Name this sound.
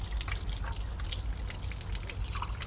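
water tap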